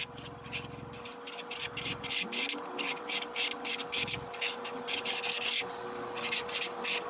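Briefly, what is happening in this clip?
Black permanent marker drawing on canvas: many short, quick scratchy strokes as the outlines are inked in, over a faint steady hum.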